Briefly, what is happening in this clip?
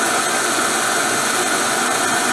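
A power tool runs steadily in a metal shop, with a high squealing edge.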